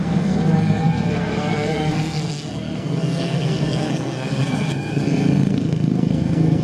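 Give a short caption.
A pack of two-stroke racing kart engines running, first in a steady low drone.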